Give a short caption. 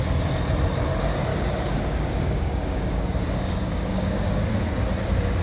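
Scania R tractor unit's diesel engine idling steadily.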